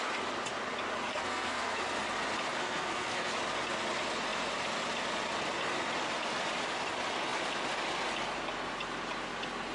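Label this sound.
truck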